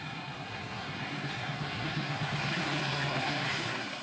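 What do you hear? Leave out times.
Diesel locomotive hauling a passenger train through a small station without stopping: engine and wheel noise grow steadily louder as it approaches.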